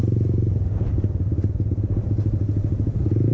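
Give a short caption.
Yamaha MT-15's single-cylinder engine running through an aftermarket Akrapovic exhaust under way.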